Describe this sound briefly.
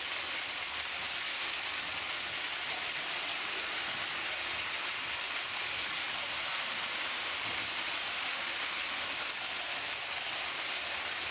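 Several Lionel toy trains running at once on three-rail metal track, their motors and wheels making a steady, even rush of noise.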